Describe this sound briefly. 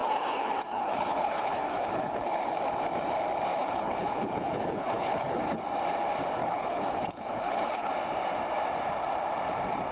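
Freight train's wagons passing close by at speed, a loud steady rolling noise.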